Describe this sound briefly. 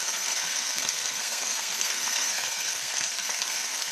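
Brussels sprouts sizzling in a frying pan as they are sautéed, a steady hiss.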